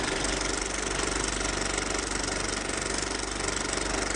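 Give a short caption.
A film projector running: a steady, fairly quiet mechanical clatter with hiss.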